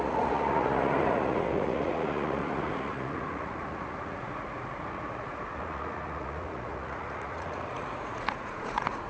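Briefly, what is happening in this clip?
Riding noise from a bicycle-mounted camera.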